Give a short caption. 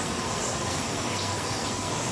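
Natural outdoor ambience: a steady high drone of insects with short, scattered bird chirps over a background hiss.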